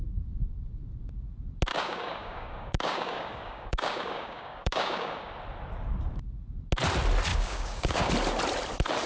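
A VZ-61 Skorpion in .380 ACP fires four single shots about a second apart, each trailing off in an echo. After a short pause, more shots follow over a denser rumble.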